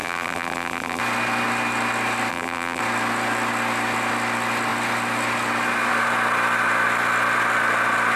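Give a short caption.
Yamaha 25 hp four-stroke outboard motor running steadily with the boat under way, over a rush of water and wind.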